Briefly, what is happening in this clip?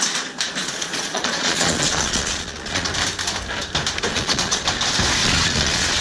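Old corrugated-metal shed creaking, scraping and crashing over as a skid-steer loader pulls it down with a line, with the loader's engine running steadily underneath.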